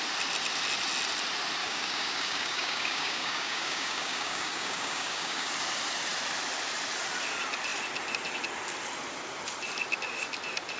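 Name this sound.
weir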